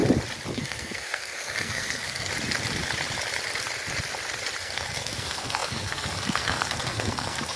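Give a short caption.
Grass fire burning: a steady rushing crackle of burning vegetation with many small sharp pops.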